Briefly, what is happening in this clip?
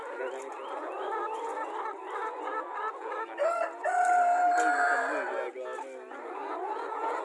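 A flock of chickens, mostly Black Australorps, clucking and calling over one another.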